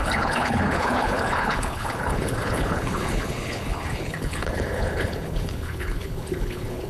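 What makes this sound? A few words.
pouring liquid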